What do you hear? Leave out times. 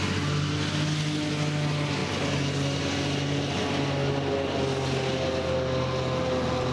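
New Holland tractors running Vicon front- and rear-mounted mowers through standing grass.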